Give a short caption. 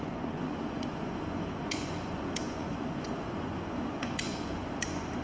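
Steady background hum and hiss.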